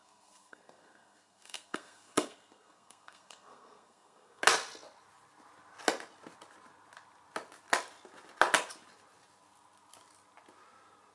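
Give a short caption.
A cardboard advent calendar door is pushed in and torn open along its perforations, giving a series of sharp cardboard snaps and pops.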